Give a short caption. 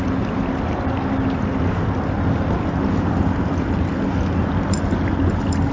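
Boat moving on the water: a steady low drone with water noise.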